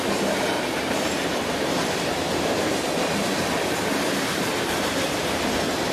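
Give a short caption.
Loaded coal train passing at speed: the steel wheels of the coal cars run over the rails with a steady, loud rolling rumble and rattle.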